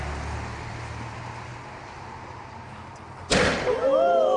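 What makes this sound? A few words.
firework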